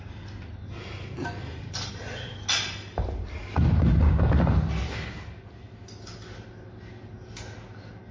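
A weightlifter's heavy breathing, with a few sharp knocks of the loaded barbell and plates against the rubber gym floor. About four seconds in comes a louder run of low thumps, the loudest sound here.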